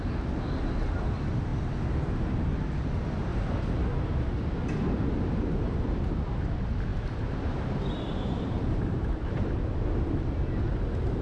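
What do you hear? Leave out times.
Steady wind rush on the microphone of a moving camera, with street traffic noise underneath.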